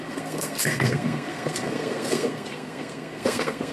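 Sharp clicks and light taps of small objects handled and set down on a tabletop, a black marker pen among them. The loudest clicks come about a second in, with a fainter one later and a short clatter near the end.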